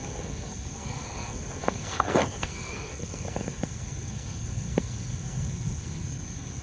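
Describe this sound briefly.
Steady, high-pitched insect chorus.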